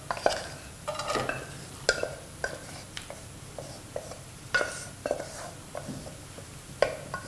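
Wooden spatula scraping and tapping against a cooking pot and a nonstick frying pan as boiled vegetables and dal are tipped from one into the other: faint, irregular taps and scrapes.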